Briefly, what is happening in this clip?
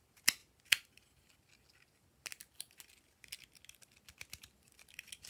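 Sharp plastic clicks and snaps with light rustling as small handheld plastic craft punches are handled and pressed, in scattered bursts with a few much louder clicks.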